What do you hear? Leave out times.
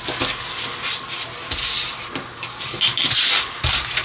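Hands rolling and working soft, floured cookie dough into ropes: faint irregular rubbing and light taps, with a few louder brushing strokes.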